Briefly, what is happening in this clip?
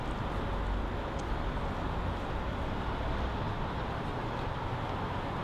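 Steady city street ambience: a low rumble of traffic.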